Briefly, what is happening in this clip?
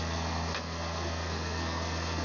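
White Field Boss 2-135 tractor's eight-cylinder diesel engine idling steadily.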